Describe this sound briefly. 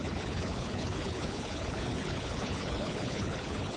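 Fast, muddy floodwater rushing past in a wide torrent.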